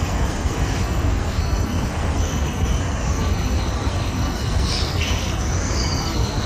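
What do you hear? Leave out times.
Tropical rainforest ambience.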